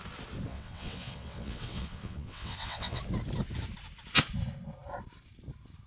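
A single shotgun shot about four seconds in, over steady wind rumble on the microphone.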